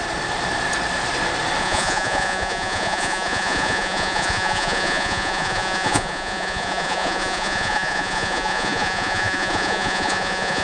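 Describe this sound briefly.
Pitroda Machinery portable stacker belt conveyor running steadily under load, its drive giving a constant high whine.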